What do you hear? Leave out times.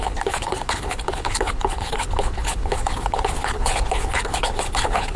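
Crinkling, tearing and scraping of a packet being handled, over many small sharp crackles and clicks of a campfire.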